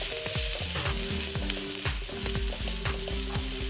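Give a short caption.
Minced garlic and julienned ginger sizzling in hot oil in a stainless steel wok, stirred with a wooden spatula that scrapes and taps against the metal.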